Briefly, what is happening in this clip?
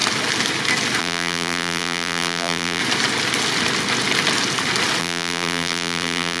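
Wood-frame building burning: a steady rushing noise of flames with sharp crackles and pops of burning timber.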